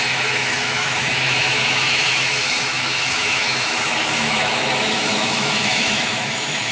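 Turboprop airliner's engines running steadily as it stands on the apron: a loud, even hum with a high whine above it.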